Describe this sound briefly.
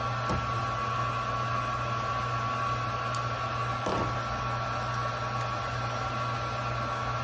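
Electric hot-air blower running steadily, a whirring hiss with a high motor whine, used to soften the plastic of a toy part so a pin can be pulled out.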